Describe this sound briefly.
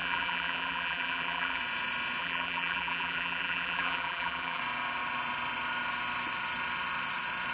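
Wood lathe running at speed while sandpaper rubs on the spinning wooden spoon handle: a steady motor whine with a hiss of sanding on top.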